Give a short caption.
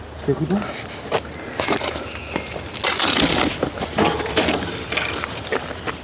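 Knocks, clicks and rattles of a bicycle being handled and lifted over a fallen tree trunk.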